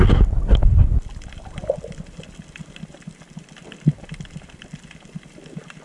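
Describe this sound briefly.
Underwater sound through a GoPro housing on a diving spearfisher: water rushing and sloshing against the camera.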